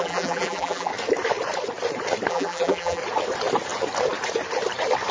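A hand swishing and churning water in a plastic tub, with continual small splashes and sloshes as muddy toys are scrubbed.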